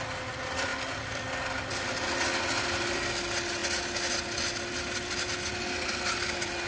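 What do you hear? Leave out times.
Electric hand mixer running at high speed, its twin wire beaters whisking eggs and sugar in a glass bowl until the mix turns pale and foamy.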